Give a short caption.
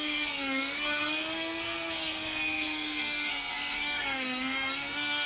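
Hardwired Dremel-type rotary tool, with no speed control, grinding through a metal motor shaft with a small grinding wheel.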